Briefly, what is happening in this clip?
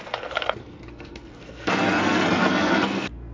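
Ninja countertop blender running on a spinach smoothie.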